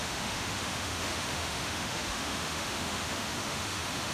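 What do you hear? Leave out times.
Senrigataki waterfall rushing: a steady, even roar of falling water.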